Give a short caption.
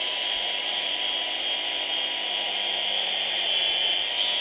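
Cordless angle grinder spinning up and cutting through steel cable.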